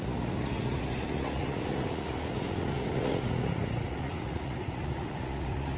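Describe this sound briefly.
Heavy road traffic of buses and trucks with engines running steadily.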